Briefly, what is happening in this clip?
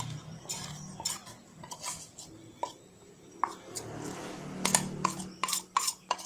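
Ceramic bowls clinking and scraping as thick settled cassava starch is tipped and scraped from one bowl into another holding grated cassava pulp.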